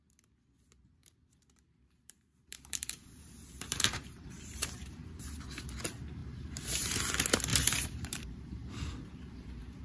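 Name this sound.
protective wrap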